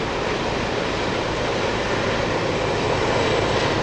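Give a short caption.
Diesel locomotive engine droning as a freight train of hopper wagons goes past, fading into the rumble of the rolling wagons.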